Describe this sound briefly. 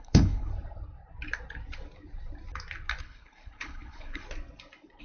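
Small clicks and ticks of a precision screwdriver backing small screws out of a handheld air quality monitor's plastic case, with light taps as the case and screws are handled.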